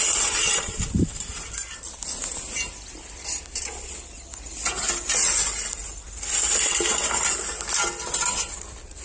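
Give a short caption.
Hand-pushed wheel weeder scraping and crunching through dry, cloddy tilled soil. Its steel sweep blade and frame clink and rattle in irregular bursts as it is pushed along.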